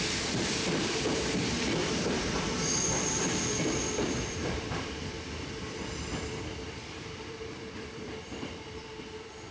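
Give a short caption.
Sanyo Electric Railway electric train running past and pulling away, its wheels clattering on the rails under a steady humming tone.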